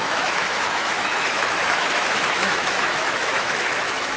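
Concert audience applauding steadily, easing off slightly near the end.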